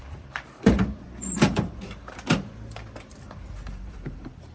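Three loud, sharp clunks about three quarters of a second apart, with lighter knocks around them, like a door or lid being handled.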